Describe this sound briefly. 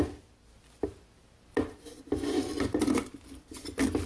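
Cut-up chunks of food tipped from a bowl into a plastic blender jar, clattering in three rushes, with a few single knocks of kitchenware before and after. The blender motor is not running.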